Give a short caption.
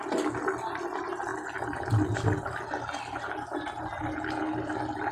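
Vinegar broth of paksiw na bangus simmering in an open pot on a gas stove, a steady crackle of many small bubbles as it comes up to the boil.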